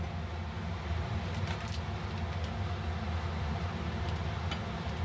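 A steady low mechanical hum, with a few faint rustles and clicks as frozen cut okra is tipped from its plastic bag into the pot and stirred with a wooden spoon.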